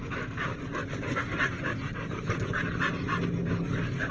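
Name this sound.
dog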